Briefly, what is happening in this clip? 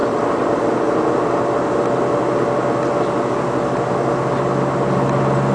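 Steady whir of a running air conditioner and fan, with a constant mid-pitched hum.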